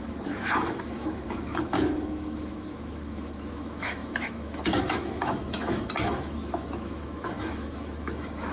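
Wooden spatula stirring and tossing spaghetti carbonara in a frying pan: irregular scrapes and knocks against the pan, sharpest about one and a half seconds in and again around the middle, over a steady low hum.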